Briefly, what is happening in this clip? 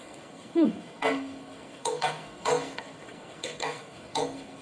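Metal spoon and fork clinking and scraping against a ceramic bowl and plate while eating.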